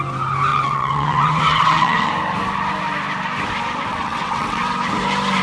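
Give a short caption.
A car's tyres squealing in a long sideways skid over a running engine.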